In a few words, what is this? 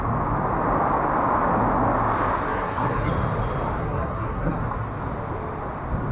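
road traffic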